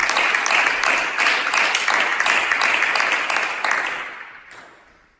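Applause and hand clapping between rallies of a table tennis match, dying away about three and a half to four and a half seconds in.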